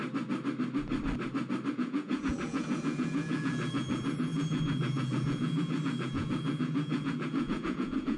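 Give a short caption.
Small steam locomotive chuffing along with a quick, even beat as it pulls a train of wagons, over a steady low hum.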